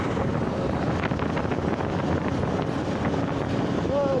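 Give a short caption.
Motorcycle engine running steadily while riding at a constant speed: a continuous low hum, its note shifting only slightly now and then.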